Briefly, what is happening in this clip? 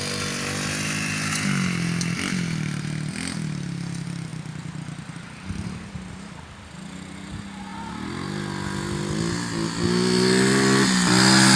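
A small dirt bike engine revving up and down as it rides over dirt mounds, with two loud rising surges of revs.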